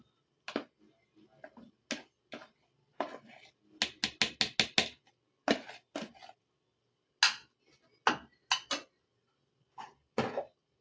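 Sharp knocks of a utensil and container against a metal pan as cooked rice is scooped and shaken into it, with a quick run of about seven taps in the middle and single knocks before and after.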